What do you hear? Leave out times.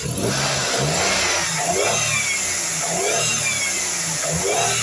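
Maruti Suzuki Wagon R petrol engine running under the hood.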